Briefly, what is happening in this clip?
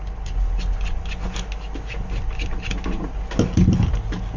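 Small plastic clicks and taps from a compact APEM joystick being prised apart by hand, its housing separated from the lever unit. The clicks come irregularly.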